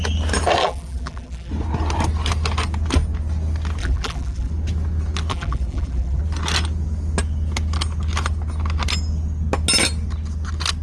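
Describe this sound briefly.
Irregular metallic clicks, clinks and light scrapes from handling the side cover and bar nut of a Makita top-handle chainsaw with a metal tool while the bar and chain are tightened, over a steady low hum.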